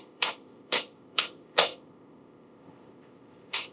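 Chalk writing on a blackboard: a quick run of short, sharp chalk strokes and taps over the first two seconds, then two more near the end.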